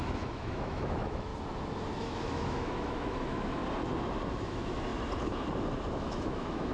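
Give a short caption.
Juiced HyperScrambler 2 electric bike being ridden: a steady rush of wind on the microphone and tyre noise.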